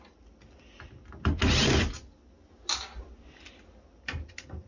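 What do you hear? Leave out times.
Cordless electric screwdriver spinning out screws from a circuit board, running in two short bursts.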